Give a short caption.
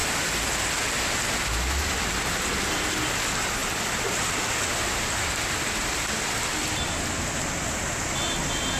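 Heavy rain hissing steadily onto a flooded street, with water splashing.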